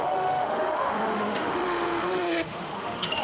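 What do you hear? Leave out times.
Subaru Impreza WRC rally cars' turbocharged flat-four engines revving hard, pitch climbing and dropping through gear changes as the cars race past, with abrupt changes from one pass to the next.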